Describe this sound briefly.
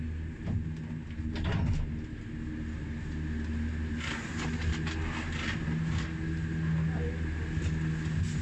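Detachable gondola lift station machinery running with a steady low hum as cabins roll slowly through the station, with a few knocks and clanks.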